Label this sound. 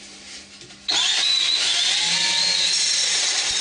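drill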